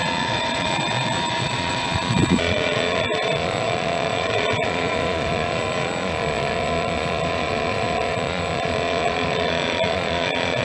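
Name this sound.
model boat motor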